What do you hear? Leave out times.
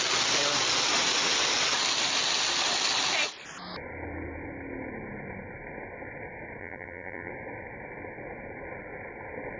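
Small waterfall spilling down rock ledges and splashing below: a steady rush of falling water.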